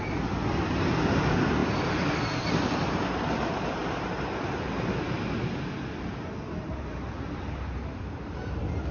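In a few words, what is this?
roller coaster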